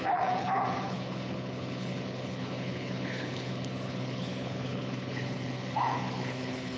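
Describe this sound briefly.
Shelter dogs barking and yipping in clusters of calls.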